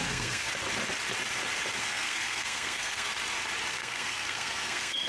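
Ham slices and buttered almond-flour bread rounds frying on a griddle: a steady sizzle.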